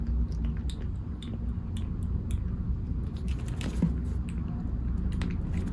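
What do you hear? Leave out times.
Baby kitten suckling milk from a nursing bottle.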